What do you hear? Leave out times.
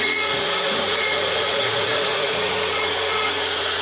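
Handheld electric rotary carving tool running with a steady whine as its small burr grinds feather texture into wood, with short bursts of scraping as the bit bites in.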